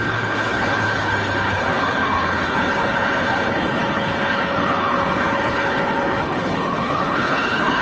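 Dense city traffic noise with a siren wailing in slow glides: it falls twice and rises again near the end, over held horn-like tones and a constant traffic rush.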